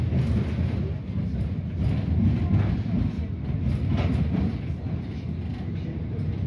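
Running noise inside a PESA 2014N low-floor tram under way: a steady low rumble of wheels on rails, with a few clacks from the track in the middle.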